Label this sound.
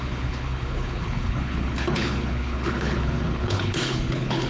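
wood knocking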